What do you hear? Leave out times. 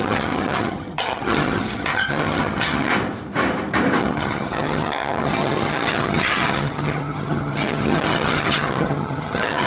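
Galvanized sheet-metal panel clanking and rattling against a steel chicken nesting box as it is fitted back into place.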